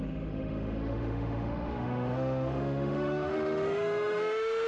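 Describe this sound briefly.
Ducati Panigale V4 R race bike's V4 engine heard onboard at racing speed, its revs climbing and falling repeatedly through corners and straights.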